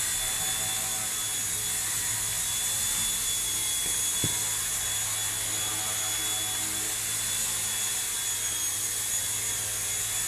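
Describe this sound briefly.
Walkera Genius CP V2 micro collective-pitch RC helicopter in flight.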